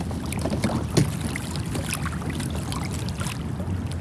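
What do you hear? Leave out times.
Water lapping against the hull of a Hobie Outback pedal kayak under a low steady rumble, with scattered light clicks and knocks.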